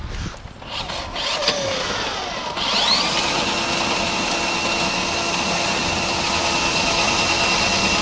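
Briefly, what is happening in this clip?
Handheld motorised drum drain snake spinning its cable inside a plastic sink waste pipe to clear a slow drain.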